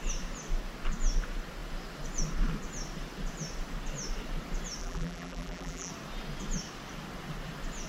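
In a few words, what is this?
bird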